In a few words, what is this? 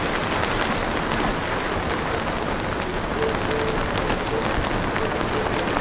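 rain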